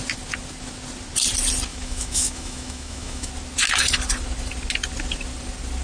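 Short bursts of paper rustling and handling noise from hands working with thin paper and foil on a workbench, with a few light clicks between them; the loudest burst comes about four seconds in, over a faint steady hum.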